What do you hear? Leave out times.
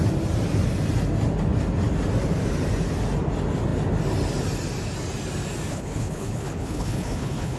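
Diesel locomotives rolling past at close range: a steady low engine rumble mixed with the noise of steel wheels on the rails and a few light clicks.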